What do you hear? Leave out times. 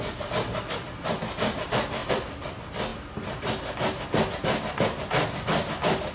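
Cucumber being shredded on a plastic mandoline slicer-grater with stainless steel blades.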